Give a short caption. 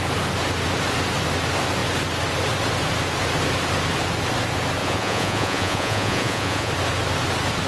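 Archipelago boat M/S Ramsö underway: a steady rush of water churning along the hull and wake, mixed with wind noise, over a low, even engine hum.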